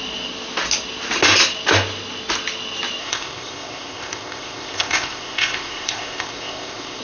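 Household clatter: sharp knocks and clinks, the loudest a quick cluster about one and a half seconds in, then lighter scattered ticks, over a faint steady high whine.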